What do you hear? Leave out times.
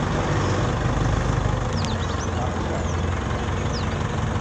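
A heavy vehicle's engine idling with a low, steady hum.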